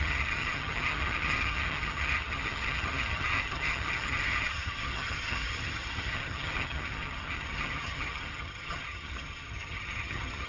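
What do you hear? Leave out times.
Wind buffeting a helmet-mounted camera's microphone during a downhill drift-trike run, over the rushing hiss of the trike's wheels rolling and sliding on asphalt, with several brief louder gusts.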